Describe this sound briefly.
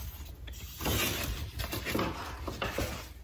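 Paper gift bag being handled and opened: intermittent rustling and crinkling with scattered clicks and knocks.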